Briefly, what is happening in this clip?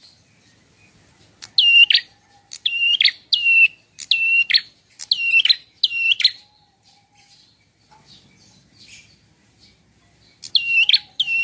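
Caged prenjak (prinia) calling: loud, sharp chirps repeated in quick runs of two to five notes.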